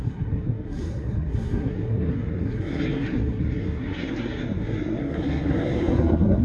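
Wind buffeting the microphone, a loud, steady low rumble, with a faint steady tone running under it.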